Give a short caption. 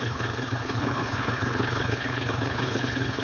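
Modified Honda C70 underbone motorcycle's engine running steadily on the move.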